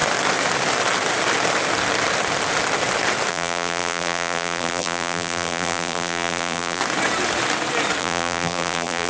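Steady hiss of rain falling, with a few faint knocks.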